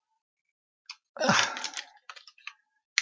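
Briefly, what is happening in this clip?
Small plastic clicks and taps from a wind-up torch being reassembled, a screwdriver working at its crank housing.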